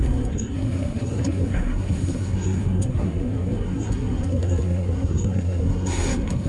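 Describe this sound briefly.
Hydraulic excavator's diesel engine running steadily, heard from the operator's cab, with a steady whine over it and a few knocks as the bucket digs and moves soil.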